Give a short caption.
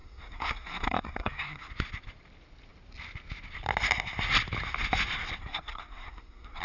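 Water lapping and splashing against a plastic kayak hull in irregular surges.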